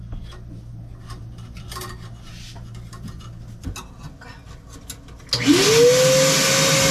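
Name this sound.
vacuum cleaner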